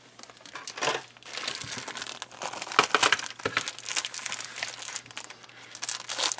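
Thin clear plastic bag crinkling as a sprue of styrene model-kit parts is handled inside it, in irregular rustling flurries that start just after the beginning.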